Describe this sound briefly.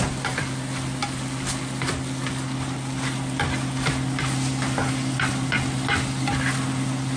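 Stir-frying in a nonstick frying pan: food sizzles steadily while a utensil scrapes and taps sharply against the pan.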